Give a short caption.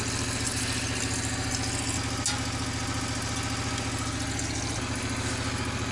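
An engine running at a steady idle.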